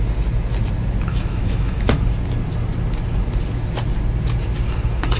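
A stack of 2019 Topps baseball cards being flipped through by hand, one card at a time, making a string of irregular light clicks and snaps as each card slides off the stack. The sharpest snap comes about two seconds in, over a steady low hum.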